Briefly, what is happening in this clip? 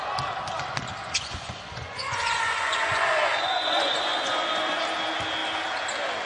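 Live court sound of an indoor basketball game: a basketball bouncing on the hardwood floor, with repeated sharp knocks over shouting voices and hall noise.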